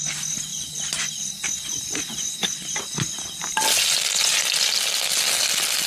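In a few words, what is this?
frying garlic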